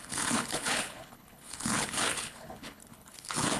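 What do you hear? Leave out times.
Kitchen knife chopping a bunch of fresh coriander, dill and spinach on a plastic cutting board.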